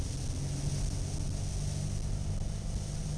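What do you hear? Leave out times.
Motorboat engine running under way, with water rushing in the wake and wind buffeting the microphone.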